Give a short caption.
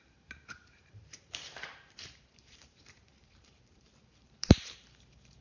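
Hands handling slime and a clear plastic tub: irregular crackles, crunches and sticky tearing sounds as silver glitter slime is worked out onto crunchy foam-bead slime.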